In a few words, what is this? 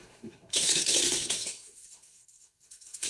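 pet paws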